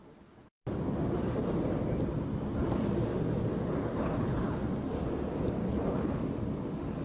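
Tsunami floodwater surging through the harbour, a steady rush of turbulent water mixed with wind on the microphone. The sound drops out for a moment about half a second in, then comes back much louder.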